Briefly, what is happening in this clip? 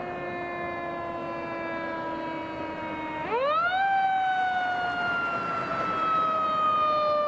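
Fire engine's mechanical siren in a long, slowly falling wail.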